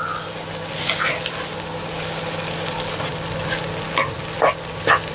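A spatula stirring and scraping a dry mashed potato and tin fish cutlet mixture in a nonstick pan as it fries, with a steady sizzle under the scraping. Near the end the spatula knocks against the pan three times.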